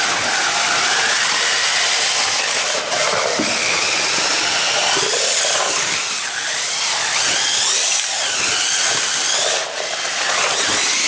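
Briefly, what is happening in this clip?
Makita cordless drill driving a paddle mixer through wet concrete in a plastic bucket, its motor whine rising and falling in pitch as the speed changes. It eases off briefly a few times while the concrete is mixed to consistency.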